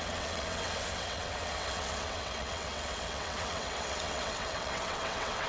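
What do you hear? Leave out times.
Southern Railway Merchant Navy class three-cylinder steam locomotive 35028 Clan Line working away with its train, a steady noise of exhaust and coaches rolling on the rails.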